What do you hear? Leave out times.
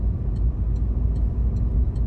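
Car cabin road noise: a steady low rumble of tyres and engine while driving on a highway.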